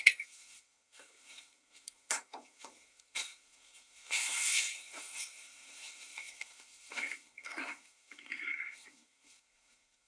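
White lining fabric being handled and shifted by hand at a sewing machine: soft rustles and a few light clicks, with one longer swish a little before halfway. The sewing machine's stitching run ends right at the start.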